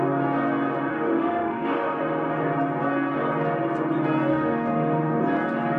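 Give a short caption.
Full peal of church bells from a bell tower: several bells swinging and striking in steady, overlapping, continuous ringing.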